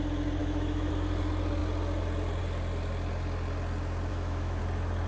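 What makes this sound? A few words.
diesel engine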